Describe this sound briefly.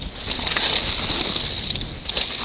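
Helmet-camera audio of a downhill mountain bike running fast over a rocky dirt trail: a constant rush of wind and the rattle of the bike over stones.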